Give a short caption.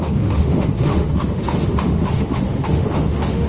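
Horse's hooves clip-clopping steadily on a paved street as it pulls a carriage, over a steady low rumble of the carriage rolling along.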